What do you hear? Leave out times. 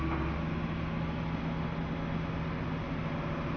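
Heavy diesel engine running steadily at low speed.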